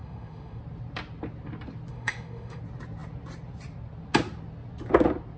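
Spice jars being handled on a countertop: scattered light clicks and knocks of plastic lids and jars, with the loudest knock about four and a half seconds in.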